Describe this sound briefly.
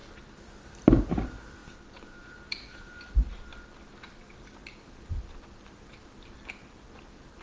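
Close-up eating sounds of French toast: chewing and biting, with small clicks of a metal fork on a ceramic plate.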